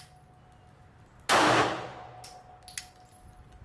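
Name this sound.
pistol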